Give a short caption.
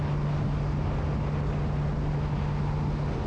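Honda CB1000R motorcycle's inline-four engine running steadily under way, its pitch rising and falling gently with small throttle changes, over a steady rush of noise.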